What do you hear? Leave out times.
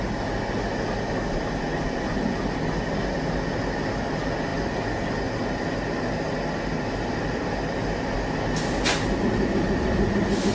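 WDM3A diesel-electric locomotive's ALCO 16-cylinder turbocharged engine idling steadily while standing at a platform.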